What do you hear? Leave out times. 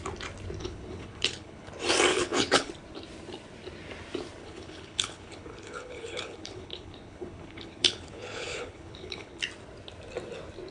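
A person chewing and biting pork pepper soup eaten by hand. The sound is irregular wet mouth smacks and clicks.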